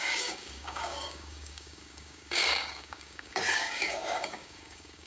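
Puffed gond (edible gum) sizzling in hot ghee in a stainless steel pan while a slotted metal spatula scrapes and stirs it and lifts it out onto a steel plate, with a few scrapes and a sharp metal clink about three seconds in.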